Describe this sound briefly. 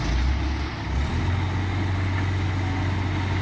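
Heavy diesel engines of the crane, backhoe and truck idling.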